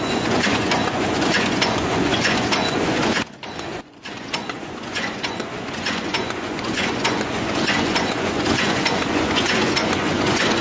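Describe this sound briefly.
Dakiou paper cup forming machine with gearbox drive running at production speed: a continuous fast clatter of clicks and knocks from its indexing turntables and forming stations.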